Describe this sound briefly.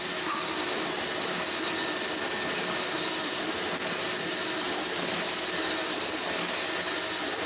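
Semi-automatic aerosol can filling line running: steady machine clatter and hum, with short hisses of air several times.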